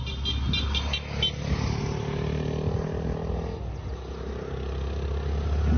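Motor vehicle engine running with a steady low hum, getting louder toward the end as it comes closer.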